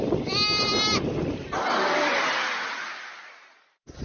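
A goat bleats once, a drawn-out call lasting under a second, over a rough background noise. A hiss then rises and fades away to silence near the end.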